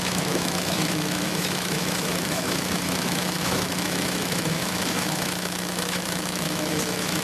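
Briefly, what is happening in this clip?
Room tone dominated by a steady low hum, with a few faint clicks scattered through it.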